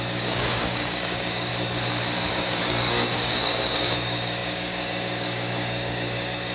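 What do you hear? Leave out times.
Bench grinder running with a steady hum while a steel woodturning gouge is pressed to the wheel, grinding freehand to reduce its bevel.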